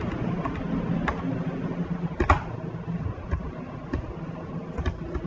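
Irregular keystrokes on a computer keyboard as text is typed and deleted, over a low steady hum; a couple of louder clicks close together about two seconds in.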